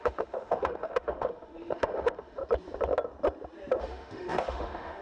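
Sorinex Root Hog push sled driven along the gym floor, scraping and rumbling, with sharp uneven knocks and rattles about three a second, heard up close through a camera mounted on the sled.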